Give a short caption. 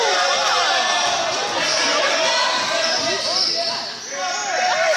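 Basketball dribbled and bounced on a gymnasium's hardwood court in repeated sharp thuds, over continuous chatter and calls from players and spectators.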